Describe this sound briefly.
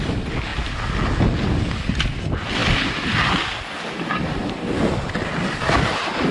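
Skis scraping and swishing over packed snow in a string of quick turns, a swish with each turn, with wind rumbling on the camera's microphone.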